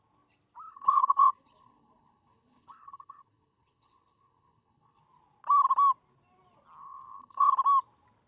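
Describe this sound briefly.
Local-strain zebra dove (perkutut) singing.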